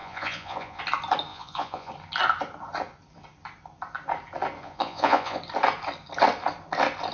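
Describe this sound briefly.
Close-up eating of raw baby octopus: wet chewing and mouth smacks, many small clicks in quick succession.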